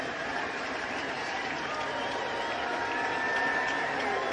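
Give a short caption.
Large ballpark crowd cheering and applauding, with scattered shouts and voices.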